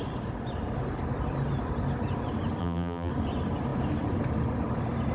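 Steady low rumble of city street traffic and running car engines, with a few faint high chirps now and then.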